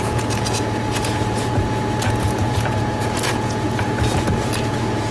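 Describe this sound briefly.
A knife sawing through the baked crust of a meat-filled bread on a wooden cutting board: faint crackling and scraping strokes, repeated throughout, over a steady faint hum.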